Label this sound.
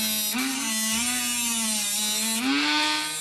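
rotary tool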